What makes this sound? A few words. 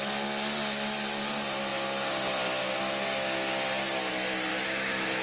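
tractor engine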